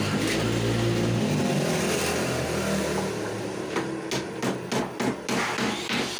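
A quick series of about ten sharp knocks, roughly three a second, in the second half. Before them a steady low hum.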